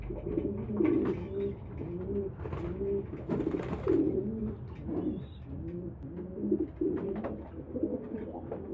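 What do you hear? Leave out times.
A flock of domestic pigeons cooing continuously, many overlapping coos.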